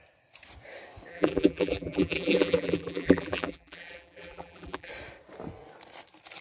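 Close handling noise: plastic tubes of exhaust repair cement rubbing and knocking against the phone and clothing, an irregular rustling with many sharp clicks, loudest from about one and a half to three and a half seconds in.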